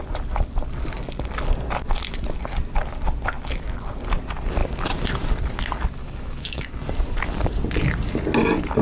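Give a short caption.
Close-miked chewing of a mouthful of spicy instant noodles: a dense run of small wet mouth clicks and smacks.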